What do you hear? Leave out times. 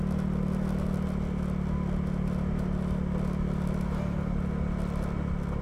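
Riding a Honda scooter: wind rumbling on the microphone over the scooter's engine running steadily.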